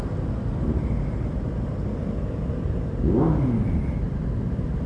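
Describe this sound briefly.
Motorcycle engine running in a group ride through city traffic, a steady low rumble.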